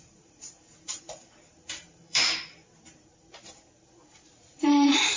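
Kitchen handling sounds: a string of light clicks and taps from containers being picked up and set down, a sharp knock about two and a half seconds in, and a louder, brief pitched scrape or squeak near the end.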